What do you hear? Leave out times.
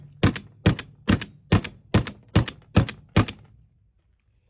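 A pistol slide racked by hooking its mounted Olight Osight red dot on the edge of a wooden bench, about a dozen times.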